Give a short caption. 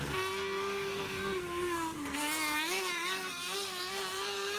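Youth racing quads running laps on a dirt oval, their small engines droning and revving.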